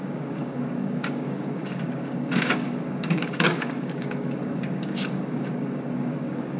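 Kitchen wall-cabinet door and items being handled at a counter: a few short knocks and clicks, the loudest two near the middle, over a steady low hum.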